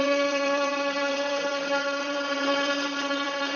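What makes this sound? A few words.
CNC router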